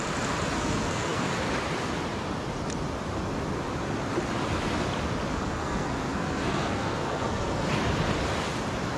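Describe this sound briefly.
Steady rushing of sea surf, with wind buffeting the microphone.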